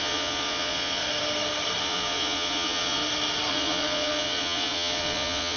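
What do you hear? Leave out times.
CNC wood router running steadily, its spindle giving a constant, steady-pitched whine over the noise of the cut.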